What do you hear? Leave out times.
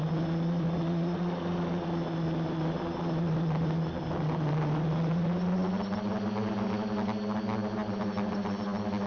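Brushless motors and 10x4.5 propellers of a 450-size quadcopter (Multistar 2212 920kv motors) buzzing in flight, heard loud and close from a camera mounted on the airframe.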